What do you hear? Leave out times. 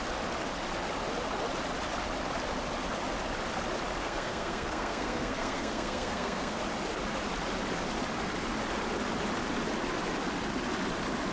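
A small mountain stream rushing steadily down a narrow rocky channel.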